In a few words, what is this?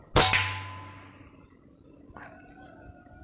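air rifle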